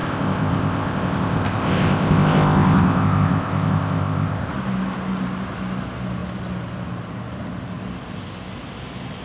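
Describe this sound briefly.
City street traffic: a motor vehicle engine running steadily, with other vehicles rushing past several times.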